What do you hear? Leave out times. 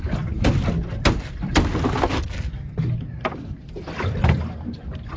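Wind rumbling over the microphone and water slapping against the hull of a small boat rocking on choppy open water, with scattered sharp knocks.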